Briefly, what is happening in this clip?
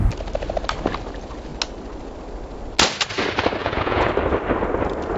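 Shotgun fire: sharp cracks.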